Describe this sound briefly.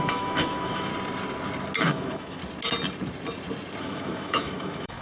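Two wooden spatulas knocking and scraping against a frying pan while tossing a stir-fry of vegetables, shrimp and tofu. There are several separate sharp knocks.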